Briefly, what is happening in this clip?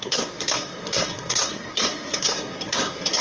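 Franklin bells ringing.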